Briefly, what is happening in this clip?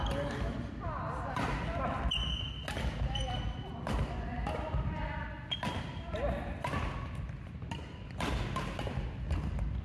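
Badminton rally: sharp cracks of rackets striking the shuttlecock at irregular intervals, mixed with short high squeaks of sports shoes on a wooden sports-hall floor.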